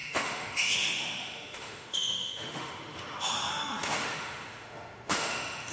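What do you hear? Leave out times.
A fast badminton doubles rally.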